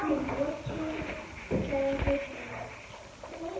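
A few short, soft vocal murmurs with pauses between them, and a low bump about two seconds in.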